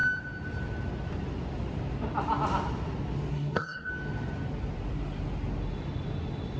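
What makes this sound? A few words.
ticket gate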